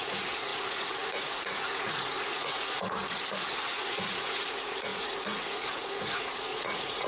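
Pork belly cubes stir-fried in a nonstick pan: a steady sizzle under frequent scrapes and knocks of a wooden spatula turning the pieces, as the coconut sugar melts into the sauce.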